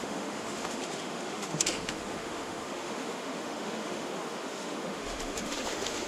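Steady rush of river current flowing around a wading angler, with a few brief sharper sounds about two seconds in and again near the end.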